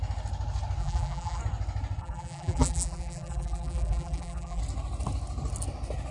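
A motor engine running steadily with an even, low, pulsing throb, and one sharp knock about two and a half seconds in.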